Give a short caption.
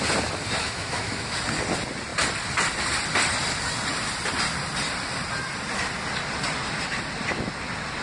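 R68 subway train rolling past and pulling away along the elevated track, a steady rumble with occasional sharp clacks. Wind buffets the microphone throughout.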